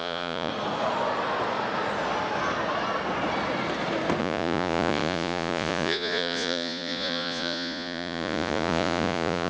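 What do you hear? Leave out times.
Crowd noise and indistinct voices in a large indoor arena: a steady, echoing wash of sound.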